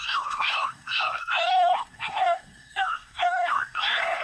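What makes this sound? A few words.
dog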